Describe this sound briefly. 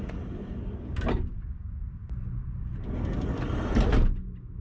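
Side sliding door of a Bug-truck panel van's camper box: the latch clicks open, the door slides back with a rolling scrape.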